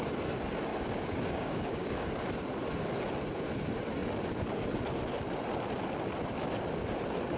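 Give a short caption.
Passenger train running along the track, heard from an open carriage window: a steady rush and rumble of the wheels on the rails.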